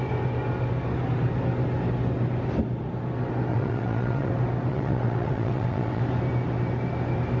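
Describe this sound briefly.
Index MS-22C six-spindle automatic screw machine running: a steady mechanical hum with several steady tones over it, with cutting oil spraying through the tooling.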